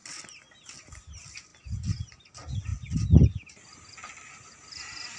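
Chickens in the yard, many short high falling peeps, with a few dull thumps around the middle as a woven-bamboo door is handled and pushed open.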